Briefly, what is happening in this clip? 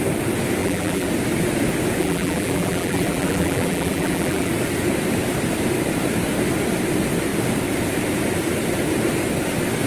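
Rocky stream rushing steadily through small rapids and over boulders, a constant even noise of flowing water.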